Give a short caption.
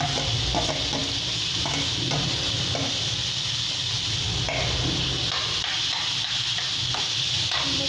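Grated carrots frying in hot ghee in a steel kadhai: a steady sizzle, with a steel spatula scraping and clicking against the pan as the carrots are stirred.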